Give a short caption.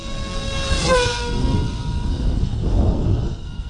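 A small electric racing wing's brushless motor and propeller droning in flight.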